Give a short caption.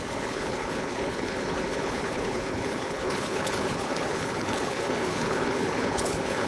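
Bicycle tyres rolling on a leaf-strewn asphalt path: a steady rushing noise.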